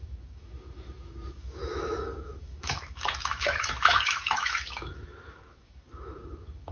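Barbasol shaving cream hissing out of an aerosol can for about two seconds, with a wet crackle as the foam comes out, starting about two and a half seconds in.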